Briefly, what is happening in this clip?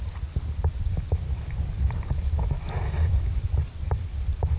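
Sea kayak being paddled.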